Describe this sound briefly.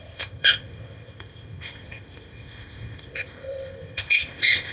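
Caged zebra finches and society finches.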